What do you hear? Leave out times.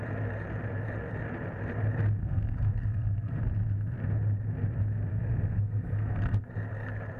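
Steady low rumble of wind and road vibration picked up by a camera mounted on a bicycle being ridden along a road.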